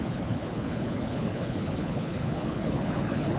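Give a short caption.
Steady rumble of ocean surf breaking on a sandy beach, an even wash of noise with no breaks.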